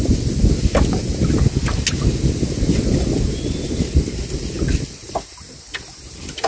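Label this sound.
wind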